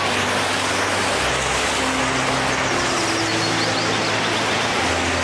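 Waterfall rushing: a loud, steady wash of falling water with no break.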